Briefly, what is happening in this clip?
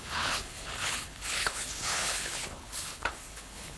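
Sheets of paper being handled by gloved hands: short rustling swishes as cards are slid and lifted, with a few sharp taps as they are set down.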